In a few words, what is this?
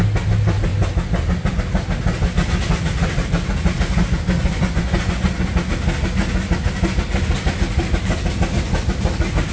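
steam whistle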